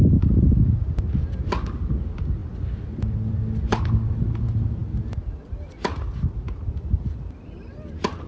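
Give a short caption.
Tennis balls being struck by a racket and bouncing on a hard court: a string of sharp pops and thwacks at uneven intervals.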